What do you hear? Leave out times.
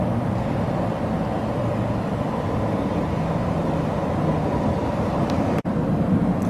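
Steady low rumble of motor-vehicle traffic or engine noise.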